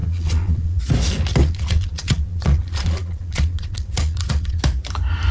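Light, irregular clicks and taps, roughly two a second, of cardboard trading cards being handled and set down on a wooden tabletop.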